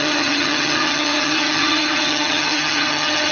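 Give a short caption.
WS-L1516S CNC wood lathe running, its router spindles cutting spiral twists into turning wooden balusters. It makes a steady whine of several tones over a hiss of wood being cut.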